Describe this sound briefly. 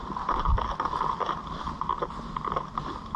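Footsteps crunching and scraping on a gritty, debris-strewn concrete floor, heard as irregular small clicks and crunches.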